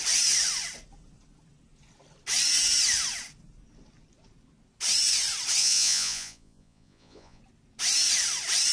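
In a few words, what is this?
electric reel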